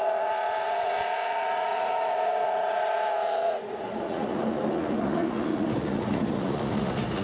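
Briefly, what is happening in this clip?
Double-headed steam train, a JNR Class C56 and a C57 steam locomotive, running past with its coaches.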